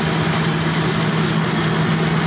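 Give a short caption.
John Deere S670i combine harvester running with a steady engine hum.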